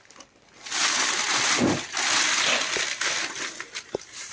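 Cloth rustling and crumpling as a printed muslin dupatta is lifted and unfolded by hand, starting about a second in, with a soft thump near the middle and a light tap near the end.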